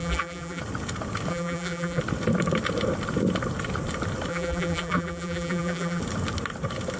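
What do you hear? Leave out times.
Underwater ambience picked up by a camera held below the surface.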